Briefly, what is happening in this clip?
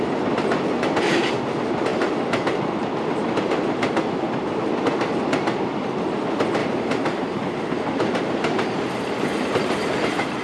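Freight train of mostly empty container flat wagons behind a DD51 diesel locomotive rolling past.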